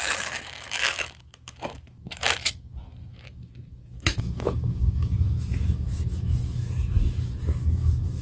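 A few short scraping sounds of a fine screwdriver working a small screw in a bag's metal chain fitting. After a cut about three and a half seconds in, steady rubbing and handling noise follows as hands turn the leather bag and a cloth wipes over it.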